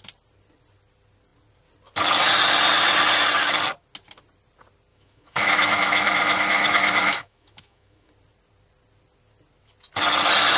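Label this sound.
lathe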